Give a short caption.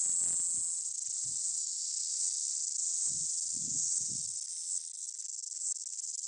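Many cicadas on a shrub making a loud, continuous, high-pitched buzzing drone. Brief low rumbles on the microphone come and go a couple of times.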